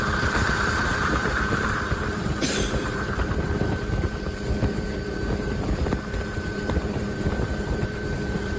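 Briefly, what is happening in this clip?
Helicopter cabin noise: dense low rotor and wind buffeting under a steady high turbine whine.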